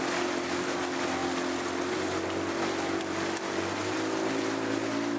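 Motorboat engine running at a steady speed, a constant hum whose pitch steps slightly a couple of times, over a hiss of wind and water.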